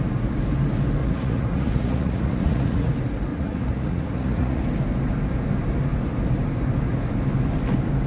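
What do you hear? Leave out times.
A car driving steadily at road speed, heard from inside the cabin: a constant low engine and tyre drone.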